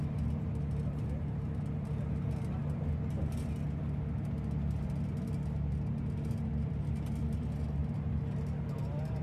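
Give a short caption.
Steady engine and road drone of a moving bus heard from inside the cabin, with a constant low hum.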